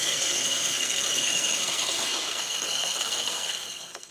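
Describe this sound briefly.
Whole shelled corn poured from sacks, rattling into a metal deer feeder.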